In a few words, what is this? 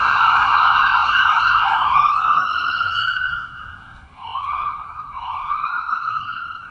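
siren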